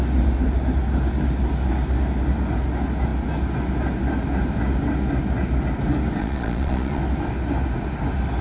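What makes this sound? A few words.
freight train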